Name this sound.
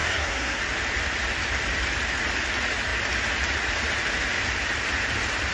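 rain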